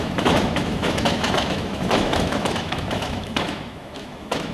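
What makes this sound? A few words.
footsteps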